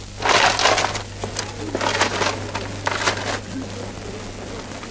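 Paper rustling as the pages of a thick ledger are turned by hand: a loud flurry about half a second in, then a few shorter rustles.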